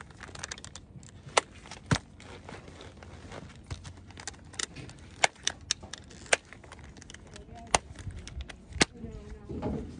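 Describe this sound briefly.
Plastic alpine ski boot being buckled: a long irregular series of sharp clicks and snaps from the metal bail buckles ratcheting into their ladders and the stiff plastic shell being clamped shut, about a dozen louder ones standing out.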